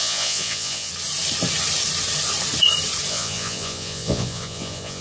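Coriander powder sizzling in hot oil in a pot while a wooden spatula stirs it, with a few soft knocks along the way. The sizzle is strongest at first and fades toward the end.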